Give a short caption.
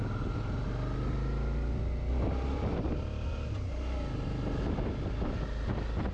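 Suzuki V-Strom 650 XT's V-twin engine running under load as the motorcycle pulls uphill, its pitch rising and falling with throttle and gear changes, over steady wind noise on the microphone.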